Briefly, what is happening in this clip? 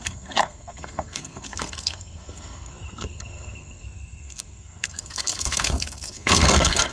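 Scattered light clicks, taps and clinks of fishing tackle being handled in a plastic kayak: a lure and line being worked loose from a freshly caught fish.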